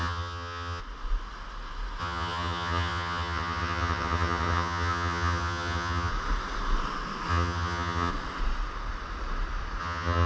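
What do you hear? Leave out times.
Ocean surf washing against a rocky shoreline, with wind buffeting the microphone in low gusts.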